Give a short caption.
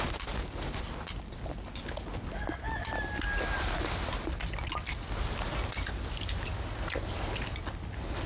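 Scissors, metal tongs and chopsticks clicking and clinking against a large shallow cooking pan as seafood is cut and served, with eating noises.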